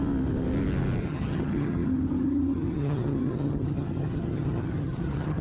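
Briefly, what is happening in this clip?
Motocross bike engines revving on a dirt track.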